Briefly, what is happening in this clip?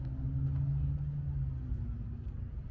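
Low outdoor rumble.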